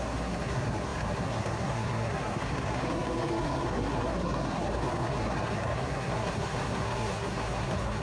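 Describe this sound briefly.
Diesel engine of a Freightliner M2 106 truck idling steadily.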